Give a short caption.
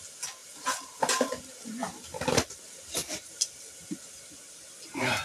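Scattered light clinks and knocks of dishes, a jar and utensils being handled.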